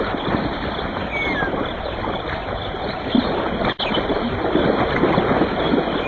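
Water splashing and sloshing as a spotted hyena and African wild dogs tear at a kudu carcass in shallow water. A faint short chirp comes about a second in, and the sound breaks for an instant about three and a half seconds in.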